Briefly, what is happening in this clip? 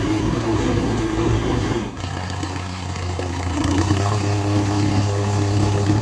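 Heavy truck engine sounds running in several segments that cut abruptly from one to the next.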